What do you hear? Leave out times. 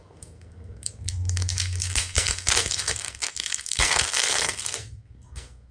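Hands handling slime and plastic toy containers over a glass bowl: scattered clicks, taps and sticky crackles.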